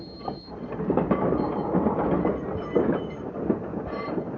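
1922 Peter Witt streetcar rolling along its tracks, its wheels clicking and knocking irregularly over the rail joints above a steady running rumble.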